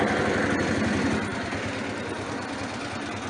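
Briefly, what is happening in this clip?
Auto-rickshaw's small engine running with a rapid pulsing beat, growing fainter.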